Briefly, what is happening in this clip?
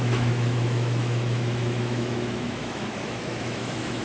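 Ventilation machinery humming steadily and low, with a fast pulsing beat.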